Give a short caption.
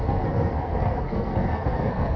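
Wind buffeting the microphone of a handlebar-mounted GoPro on a road bike riding at speed: a steady, gusty rushing that sits mostly low, with no pauses.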